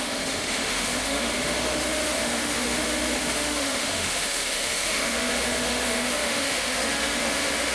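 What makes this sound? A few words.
excavator engine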